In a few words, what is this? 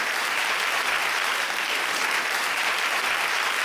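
applause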